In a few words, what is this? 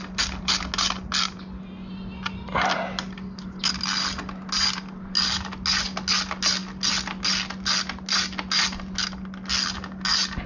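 ratchet wrench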